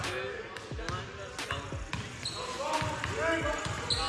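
A basketball bouncing repeatedly on a gym's hardwood floor, a short thud every half second to second, with voices chattering in the background.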